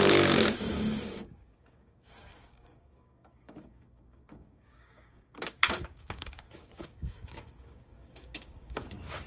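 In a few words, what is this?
cordless drill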